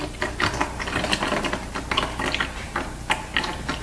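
Irregular clicking and tapping as a manual gearbox's oil drain plug is unscrewed by hand.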